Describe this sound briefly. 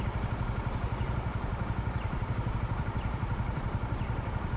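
Honda Clubman motorcycle engine running.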